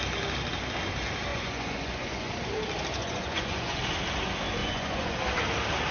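Street traffic: motor vehicles, including a truck and a jeep, passing along the road below, with a short sharp click near the end.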